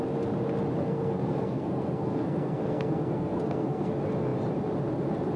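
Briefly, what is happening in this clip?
Airliner cabin noise in flight: the steady rush of engines and airflow heard from inside the cabin.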